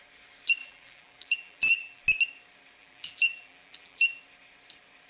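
A string of about a dozen sharp metallic clicks and clinks, each with a brief high ring, the two loudest close together about two seconds in: an alligator clip snapping and tapping against a battery terminal as it is connected to power up an inverter.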